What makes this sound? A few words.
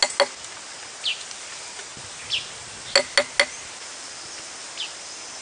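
outdoor ambience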